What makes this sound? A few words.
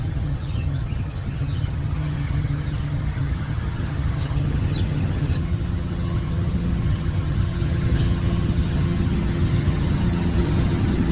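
vehicle engine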